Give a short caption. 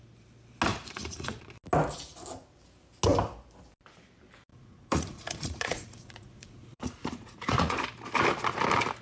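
Packaging being handled on a stone countertop: a cardboard carton of Italian ice cups opened and shaken out.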